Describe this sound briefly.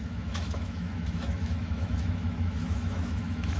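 A wooden spatula stirs and scrapes a thick, nearly set flour-and-water paste in a frying pan, with a few short taps against the pan. A loud steady low hum runs underneath.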